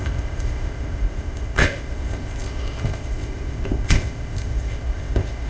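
Raw pork spare ribs being handled and turned over on a wooden cutting board: two sharp thuds of the rack against the board, about one and a half seconds in and again about three and a half seconds in, with faint handling noises between.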